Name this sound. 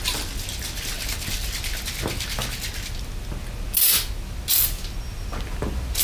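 spray can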